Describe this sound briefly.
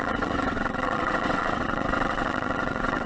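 Motorcycle engine running as the bike is ridden along a rough, rutted track, the throttle opening and easing. Sharp knocks and clatter from the bike jolting over bumps come through several times.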